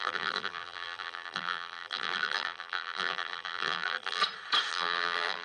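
National Panasonic 441B transistor radio hissing and crackling with static as its tuning knob is turned between stations. The noise comes and goes in short bursts, with a louder swell about four and a half seconds in.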